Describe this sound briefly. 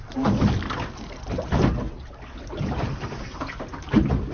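Wind buffeting the microphone, with water slapping and knocking unevenly against the hull of a small open boat.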